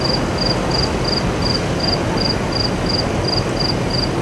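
An insect chirping in an even rhythm, about two and a half short high-pitched chirps a second, over a low steady background rumble.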